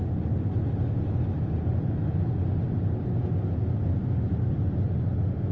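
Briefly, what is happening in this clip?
Ferry's engine running with a steady low drone, mixed with the rush of water past the hull.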